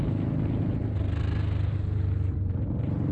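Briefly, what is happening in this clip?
Motorcycle engine running at highway speed, its pitch rising and falling with the throttle, mixed with rushes of wind noise.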